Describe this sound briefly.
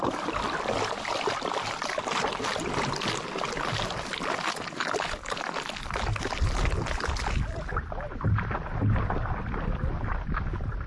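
A small boat being launched and paddled on a lake.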